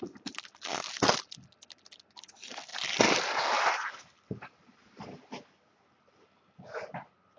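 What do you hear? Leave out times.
Foil trading-card pack wrappers from 2014 Bowman Draft Picks packs being handled and crumpled, in three main bursts of crinkling with small ticks and rustles between them.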